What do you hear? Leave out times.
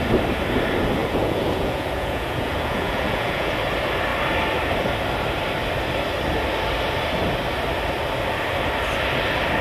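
Rolls-Royce Trent 900 engines of an Airbus A380 running at low power on the ground: a steady distant rumble and hiss.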